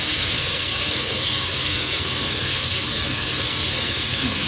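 Steady faint high hiss of background noise, without distinct chewing sounds.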